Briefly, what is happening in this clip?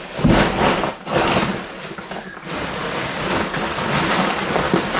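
Rustling and crinkling of a large grey nylon bag being rolled up and handled, a sound the man himself calls too much noise.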